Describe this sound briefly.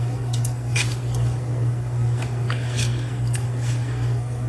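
Scattered faint clicks and light taps, irregularly spaced, as adhesive-backed shimmer gems are lifted off their sheet with a pick-up tool and pressed onto a paper card, over a steady low hum.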